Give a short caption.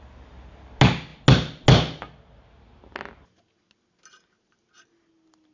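Workshop sounds from making rebar blacksmith tongs. First come three sharp metal strikes. Next a drill press runs steadily with a clear whine while it drills the pivot hole through the two tong halves.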